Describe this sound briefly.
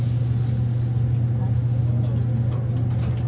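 Steady low hum inside a Schindler high-speed traction elevator cab at the top landing.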